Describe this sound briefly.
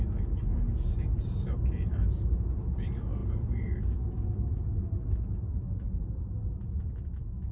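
Road and tyre rumble inside a Tesla Model 3's cabin while driving, low and steady.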